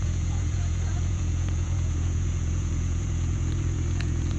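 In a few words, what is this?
engine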